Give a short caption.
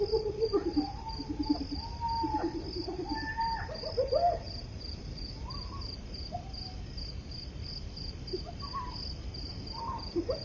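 Savanna dawn ambience fading in.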